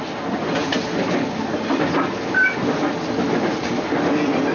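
MI79 electric train running at speed, heard from the driver's cab, its wheels clacking steadily over rail joints and points, with a brief high squeal about two and a half seconds in.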